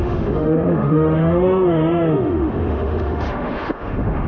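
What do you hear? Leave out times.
Stand-up jet ski's two-stroke engine running hard over choppy water.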